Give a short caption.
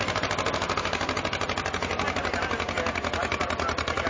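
Tractor engine running loud and close, with a rapid, even exhaust beat and a low steady drone.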